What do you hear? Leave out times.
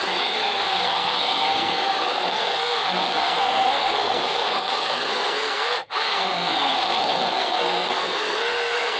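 24-volt cordless mini chainsaw cutting through a thick log of green yellow ipê hardwood, its electric motor and chain giving a steady whine that wavers slightly under load.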